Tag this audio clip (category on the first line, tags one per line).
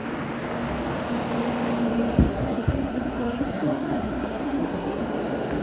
Soundscapes > Urban
Ratikka
Tram
TramInTampere